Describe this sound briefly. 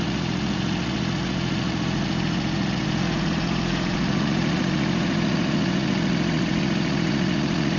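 Iseki 2160 compact tractor's diesel engine running steadily, its note shifting slightly a few times.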